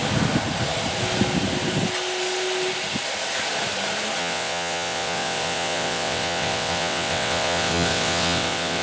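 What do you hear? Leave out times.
Steam-hauled passenger train running along the track, heard from an open carriage window: a steady rush of wind and rolling noise with an uneven rumble underneath.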